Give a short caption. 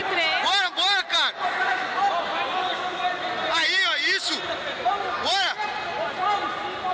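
Speech only.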